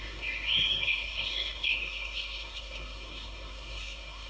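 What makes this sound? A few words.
bird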